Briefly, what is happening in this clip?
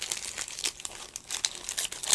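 Foil packs of Panini Hoops basketball trading cards being torn open one after another, wrappers crinkling.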